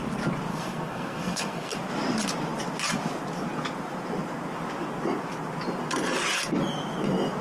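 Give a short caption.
Steel brick trowel scraping wet mortar as facing bricks are bedded and the squeezed-out mortar is cut off the joints.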